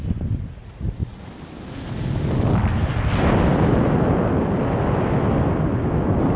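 Wind rushing over the microphone during a BASE jump. Gusty buffeting for the first two seconds, then it swells over about a second and a half into a loud steady rush as the jumper falls and flies under his open parachute canopy.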